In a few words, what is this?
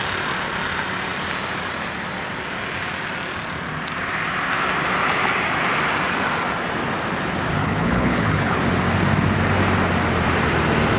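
jet airliner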